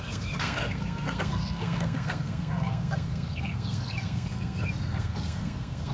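A flock of chickens with young chicks: hens clucking and chicks giving many short high peeps, over a steady low rumble.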